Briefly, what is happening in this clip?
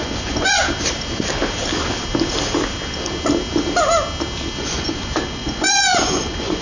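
A squeaky dog toy squeaking in short irregular squeezes as puppies chew and play with it, about six squeaks.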